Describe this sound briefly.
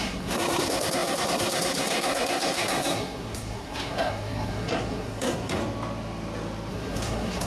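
Mini excavator's hydraulic breaker hammering concrete with rapid, evenly spaced blows over the machine's engine hum.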